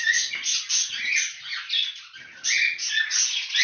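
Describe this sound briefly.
Charcoal cockatiel whistling and chirping.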